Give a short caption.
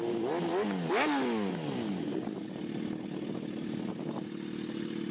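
2007 Suzuki GSX-R1000's inline-four engine, warmed up, running loud through an M4 aftermarket exhaust.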